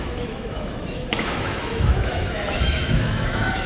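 Badminton rackets striking shuttlecocks on the courts of a large hall: a sharp crack about a second in and another near the end. Between them are dull thuds of footfalls on the court floor, under echoing voices.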